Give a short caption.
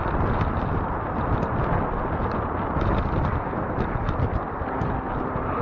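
Riding noise from a fat-tire e-bike on a paved trail: wind rushing over the camera microphone and the tyres running on the asphalt, with scattered small clicks.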